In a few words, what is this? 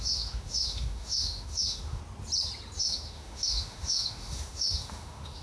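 bird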